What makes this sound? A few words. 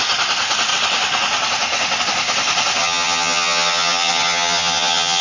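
steam locomotive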